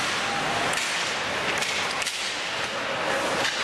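Ice hockey play: skate blades scraping the ice, with several sharp clacks of sticks and puck spread through the moment.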